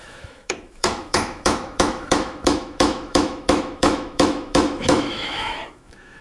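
A hammer striking metal at the rear hub of a 1914 Studebaker, in a quick even run of about fourteen ringing blows, roughly three a second, followed by a short scrape. The blows are working loose a part stuck on with RTV sealant, which is coming free slowly.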